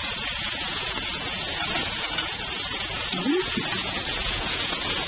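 Oiled steaks sizzling on a hot cast iron grill pan over a rocket stove's wood fire, a steady hiss, as a metal spatula works under them, with a light click about one and a half seconds in.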